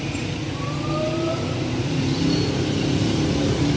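Road traffic noise: a steady low rumble of passing motor vehicles that swells a little in the second half.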